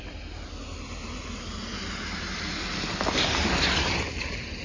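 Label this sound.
car tyres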